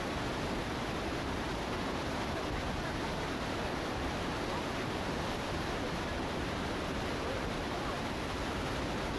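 Whitewater of the Potomac's Great Falls rushing steadily: an even, unbroken noise spread across all pitches.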